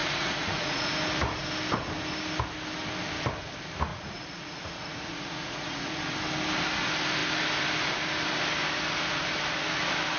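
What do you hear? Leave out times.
Large sawmill band saw running while a log carriage feeds a nikkei (Japanese cinnamon) log through the blade, a steady loud mechanical din with a constant hum.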